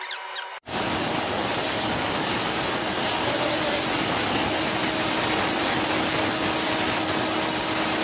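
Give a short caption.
Ingersoll Rand air compressor running.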